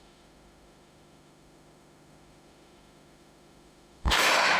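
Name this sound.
revolver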